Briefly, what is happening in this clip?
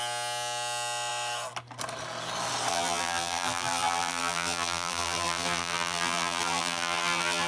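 Postwar Lionel O-gauge toy trains running on tinplate track: a steady whirring, rattling rumble of the motors and wheels, with the low hum of the transformers.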